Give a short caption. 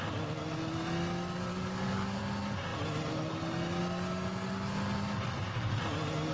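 Motorcycle engine at full throttle, its pitch climbing and dropping back at each gear change, over and over, over a steady rushing noise.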